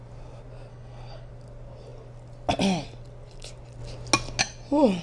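A woman eating, making two short wordless sounds of enjoyment, each falling in pitch, with a few sharp mouth or utensil clicks between them. A steady low electrical hum sits under everything.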